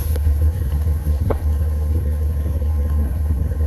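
Oyster mushroom strips frying in oil in a nonstick skillet, stirred with a plastic spatula that knocks against the pan twice early on. A steady low hum runs underneath.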